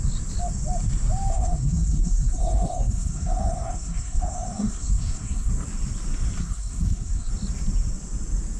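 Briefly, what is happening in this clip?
Riverside ambience: a steady high insect drone.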